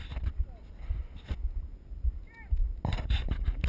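Low rumble of wind on a head-mounted camera's microphone with faint distant voices. In the last second or so, loud rubbing and knocking as a hand handles the camera.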